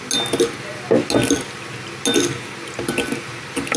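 A metal spoon stirs a small ceramic bowl of fish-sauce dipping sauce, clinking irregularly against the bowl's side. Some strikes leave a short ring, and the liquid swishes faintly between them.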